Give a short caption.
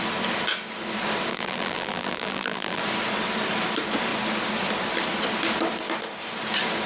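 A steady mechanical hum with scattered light wooden knocks as pine boards are laid into a table frame.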